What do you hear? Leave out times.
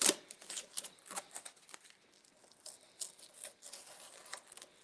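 Tape being peeled and unwound by hand from a wooden table leg.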